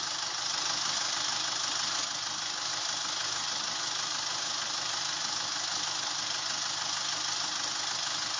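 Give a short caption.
Tractor engine running steadily at an unchanging speed.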